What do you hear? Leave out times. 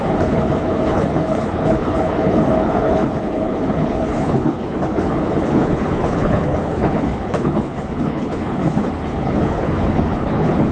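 Running noise heard from inside a CAF articulated electric multiple unit moving at speed: a steady rumble of wheels on rail.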